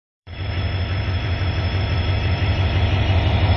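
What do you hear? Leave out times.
Diesel locomotive engine idling.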